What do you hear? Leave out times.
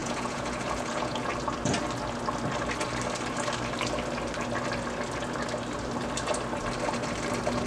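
Soup being ladled from a stainless steel pot into a glass dish: liquid pouring and splashing, with scattered clinks of the metal ladle against the pot and dish, over a steady low hum.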